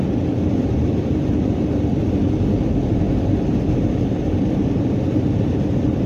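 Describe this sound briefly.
A car driving slowly, heard from inside the cabin: a steady rumble from the engine and tyres.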